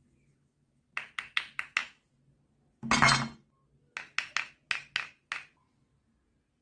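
Hard bars of soap tapped together in quick clicks: five taps, then one louder, longer knock, then six more taps.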